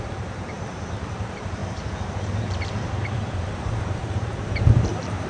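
Open-field ambience: a steady low rumble with short, faint bird chirps now and then, and a brief low thump a little after four seconds in.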